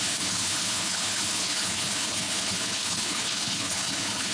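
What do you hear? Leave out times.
Egg fried rice with bell peppers sizzling in a frying pan, stirred and tossed with two wooden spatulas. Scattered short knocks of the spatulas against the pan.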